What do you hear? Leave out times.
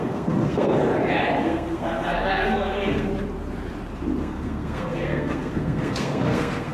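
A horse's hoofbeats on the soft dirt footing of an indoor arena as it canters.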